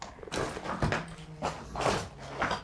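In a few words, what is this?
footsteps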